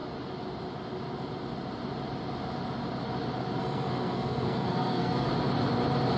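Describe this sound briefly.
Class 59 diesel-electric locomotive.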